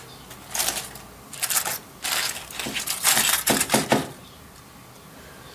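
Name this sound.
foil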